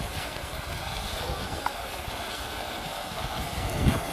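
Water gushing steadily from the open end of a borewell delivery pipe, pumped by a freshly started 30 hp submersible pump that is giving a strong flow. Wind rumbles on the microphone, with a heavier buffet near the end.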